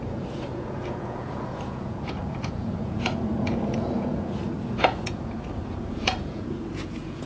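Scattered sharp metal clinks from a 2005 Chevy Silverado's driveshaft U-joint and the rear differential's pinion yoke as the shaft is worked loose by hand for removal. The loudest clinks come about three, five and six seconds in, over a steady low hum.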